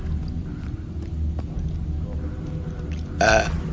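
Deep steady rumbling ambient drone from horror-game footage. About three and a half seconds in, a short, loud, voice-like burst cuts in.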